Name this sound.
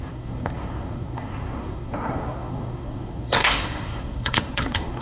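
air rifle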